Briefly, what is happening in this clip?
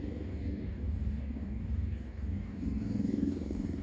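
Low, steady outdoor traffic rumble.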